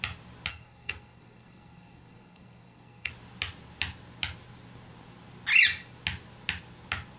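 A pet parakeet headbanging, knocking its beak against something in runs of four soft taps, about two or three a second. About five and a half seconds in, a short, louder bird squawk.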